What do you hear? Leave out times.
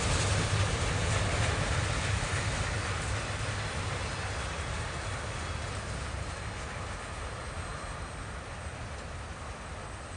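Double-stack intermodal container cars rolling past on the rails with a steady rumble and wheels clicking over rail joints.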